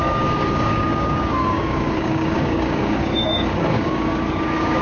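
Police siren wailing, its pitch falling about one and a half seconds in and sliding back up to a held high note about three and a half seconds in, over the steady hum of a vehicle's engine that cuts off shortly before the end. A single knock about three and a half seconds in.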